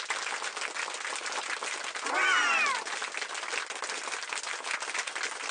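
Steady applause and clapping, with one loud, short, high cry that falls in pitch about two and a half seconds in.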